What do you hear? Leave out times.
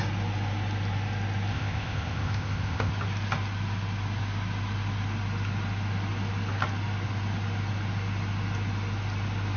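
Steady low hum throughout.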